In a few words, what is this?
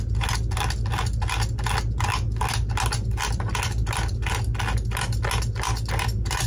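scraping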